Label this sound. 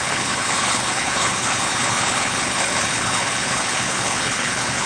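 machinery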